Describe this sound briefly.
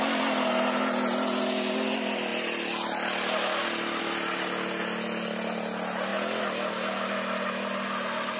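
Small petrol engine of a single-wheel mini weeder running under load while its rotary tines churn through soil.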